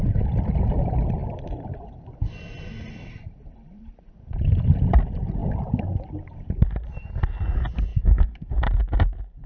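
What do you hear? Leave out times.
Scuba diver breathing through an open-circuit regulator underwater, picked up by a GoPro camera: a short hissing inhale.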